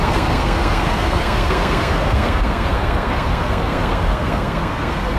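Steady outdoor background noise: an even rushing hiss over a low rumble, with no clear separate events.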